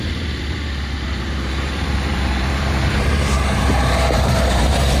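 Dacia Duster 4x4 creeping down a rocky dirt track and passing close by: a low engine rumble that grows steadily louder as it approaches, with tyres crunching and knocking over loose stones in the last couple of seconds.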